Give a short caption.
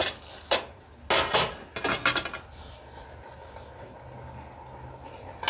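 Cookware clatter.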